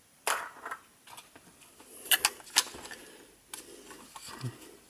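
Plastic clicks and scraping as a thin metal pry tool works the press-fitted inner housing of a JBL Go 2 Bluetooth speaker loose from its shell. There are a handful of sharp clicks, the loudest about two and a half and three seconds in.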